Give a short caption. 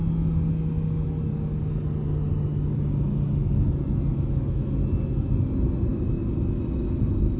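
Audi R8 V10 Spyder's 5.2-litre V10 running at moderate road speed, heard from inside the cabin along with tyre and road noise.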